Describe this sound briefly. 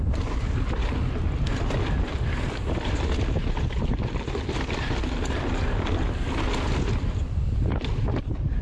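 Wind buffeting the microphone of a camera on a mountain bike at speed down a trail, with the rumble of the tyres and the bike's rattles and knocks over rough ground.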